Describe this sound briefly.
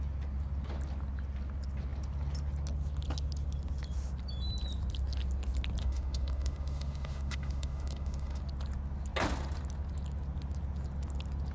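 Black kitten chewing and lapping chunks of wet cat food from a plastic tub close to the microphone: many small wet clicks and smacks.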